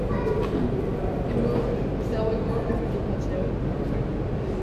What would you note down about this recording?
Into the Maastricht station, a train is going to Heerlen. It's a small local train. People are waiting, embarking, the door closes and the train leaves.